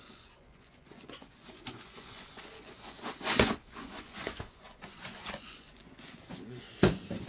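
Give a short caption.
Cardboard case and boxes of trading cards being opened and handled: scattered knocks and clicks.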